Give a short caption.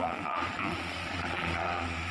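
Komatsu hydraulic excavator's diesel engine running steadily as it swings its boom and bucket, with scattered crackling and clattering throughout.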